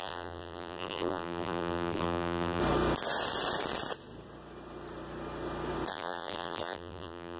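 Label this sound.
welding arc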